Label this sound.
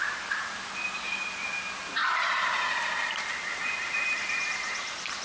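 turkey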